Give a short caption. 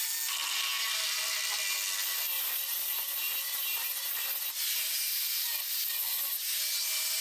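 Angle grinder grinding into a cracked cast iron exhaust manifold, cutting a groove along the crack to prepare it for a weld repair.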